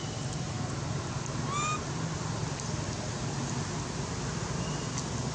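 Steady low outdoor rumble with no clear single source, and a couple of short, high rising chirps about two seconds in.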